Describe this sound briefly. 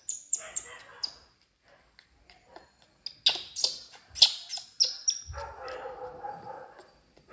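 Newborn baby monkey squealing in short, very high-pitched cries that fall in pitch, in three bouts.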